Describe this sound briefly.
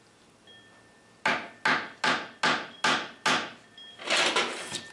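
Hammer striking silver wire on a steel bench block to flatten a pendant's bail wire.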